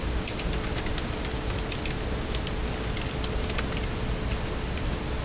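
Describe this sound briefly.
Typing on a computer keyboard.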